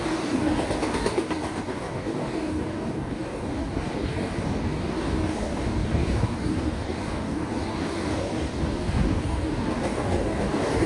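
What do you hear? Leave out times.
Double-stack intermodal container well cars rolling past close by: a steady rumble of steel wheels on rail with irregular clatter over the rail joints.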